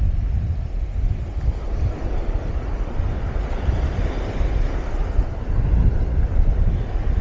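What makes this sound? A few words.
ocean waves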